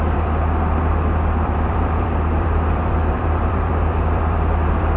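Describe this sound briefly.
Car driving at a steady pace: a constant low drone of engine and road noise with an even tyre hiss over it.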